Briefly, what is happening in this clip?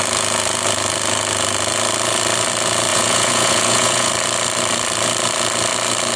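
Small electric toy motor and gearbox running on high voltage from a bench power supply, giving a steady mechanical hum.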